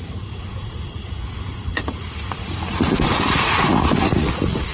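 Handling noise: a single sharp click about two seconds in, then a few seconds of rustling and small knocks as a black lidded food container is moved about, over a faint steady chirring of crickets.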